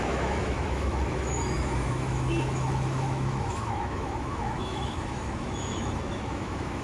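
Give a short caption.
Steady road-traffic noise from passing vehicles, with faint distant horn toots and a couple of faint clicks.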